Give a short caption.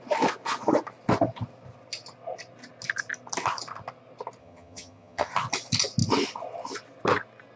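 Trading card boxes and packs being handled and opened: irregular rustling, scraping and tapping of cardboard and plastic packaging.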